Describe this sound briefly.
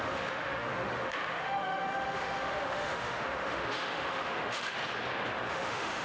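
Ice hockey game sound in an indoor rink: a steady wash of skates on ice and spectator noise.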